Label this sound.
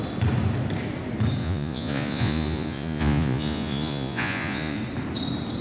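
basketball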